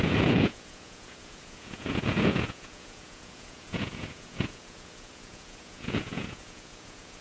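Five short bursts of noise picked up through the aircraft's headset intercom, the first and loudest swelling and then cutting off sharply, with near quiet between bursts and no engine heard.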